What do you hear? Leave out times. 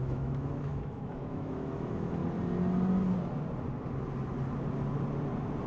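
Fiat 500 cruising in fifth gear at about 75 mph, heard from inside the car.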